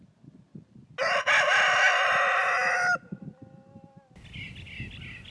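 A rooster crowing once: a loud call of about two seconds, starting a second in, that ends in a fainter trailing note.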